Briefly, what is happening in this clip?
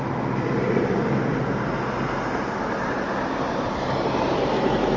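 Helicopter flying high overhead.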